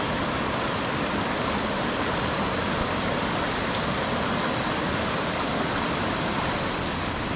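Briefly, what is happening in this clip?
A swollen river running over rocks: a steady, even rush of water.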